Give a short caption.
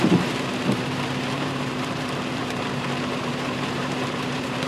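Rain falling on a car's windshield and roof, heard from inside the cabin, with a steady low hum beneath.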